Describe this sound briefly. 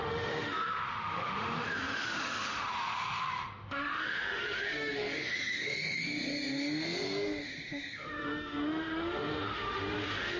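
Dodge Charger doing donuts: its V8 is revved up and down over and over while the spinning rear tyres squeal without a break.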